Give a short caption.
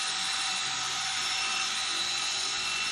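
Handheld electric drill running steadily under load as its bit works into the metal hub of a stainless-steel dough-mixer drum.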